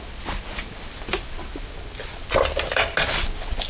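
Footsteps on hard, loose ground: a string of irregular clicks and scuffs, the sharpest about two and a half seconds in.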